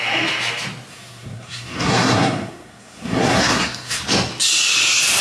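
Short scraping and rustling sounds of things being handled, getting louder near the end as someone moves right beside the microphone.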